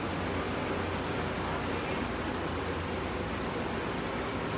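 Amtrak passenger train running, heard from aboard: a loud, steady, even rumble of wheels and car noise.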